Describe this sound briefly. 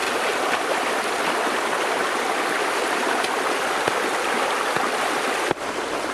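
Steady rush of a shallow stream flowing over rocks.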